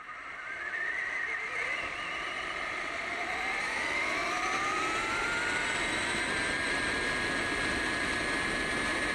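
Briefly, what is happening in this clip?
Radio-controlled truck running along a street, heard from its onboard camera.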